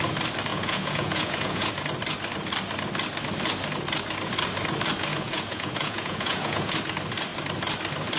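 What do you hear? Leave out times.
Side-cut anchor chain making machine running steadily, its tools forming wire into chain links with a rapid, continuous metallic clatter.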